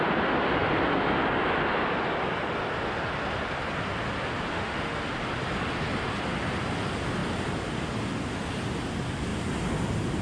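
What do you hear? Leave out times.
Heavy ocean surf breaking and washing over a pebble beach, a continuous rush that swells and ebbs as the waves come in and drain back.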